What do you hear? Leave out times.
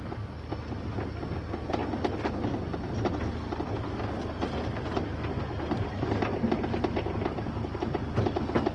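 Narrow-gauge train running along the line, its wheels rattling and clicking over the rails with a steady low rumble.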